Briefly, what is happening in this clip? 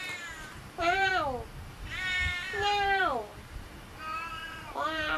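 Domestic cat meowing repeatedly, about six drawn-out meows that each fall in pitch, some higher and some lower.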